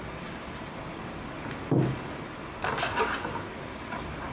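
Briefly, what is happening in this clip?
Close handling sounds with no talking. A foil-lined snack bag crinkles in a few sharp bursts, and a single knock follows. There is a longer rustle as the paper lid is pulled back from an instant udon cup.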